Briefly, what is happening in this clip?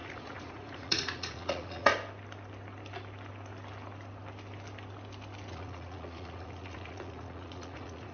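Vegetable soup bubbling in a stainless steel pot, a steady crackling simmer over a constant low hum. A few sharp knocks of a utensil against the pot.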